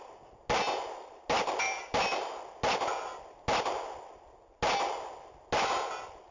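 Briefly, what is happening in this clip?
Handgun shots fired at a steady pace.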